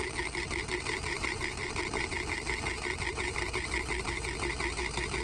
wobbly pot, Riga, Latvia - boiling water with a wobbly pot
boiling water with a wobbly pot